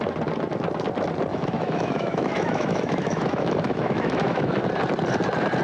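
Film soundtrack of a cavalry charge: many horses galloping, a dense rumble of hoofbeats that grows louder.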